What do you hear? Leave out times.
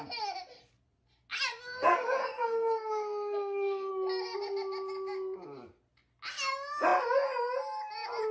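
A dog howling in long, drawn-out howls, about five bouts with short pauses between them, while a toddler laughs and squeals along.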